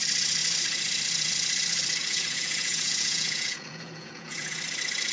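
Sandpaper rubbing on red cedar spinning on a wood lathe: a steady hiss over the hum of the running lathe. About three and a half seconds in, the hiss drops away for under a second as the paper is lifted off, then comes back.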